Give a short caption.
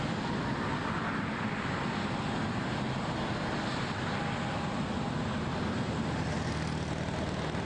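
Turbofan engines of a three-engined Dassault Falcon business jet running at idle while it taxis, a steady even jet noise.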